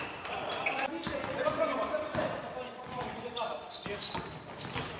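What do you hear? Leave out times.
Live sound of an indoor basketball game: a basketball bouncing on the court floor amid short knocks and impacts, with players' voices calling out in a large sports hall.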